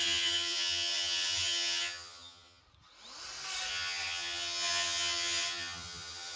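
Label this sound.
die grinder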